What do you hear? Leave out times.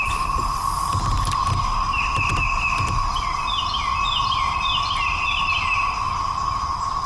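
Steady droning chorus of cicadas. Over it a bird sings phrases of short, quickly repeated chirps, several times.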